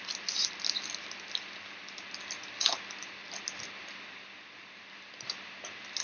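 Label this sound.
card pack wrapper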